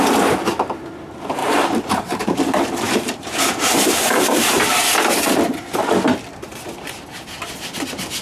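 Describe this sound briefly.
A solar panel being slid out of its cardboard box and its styrofoam packing pieces pulled off.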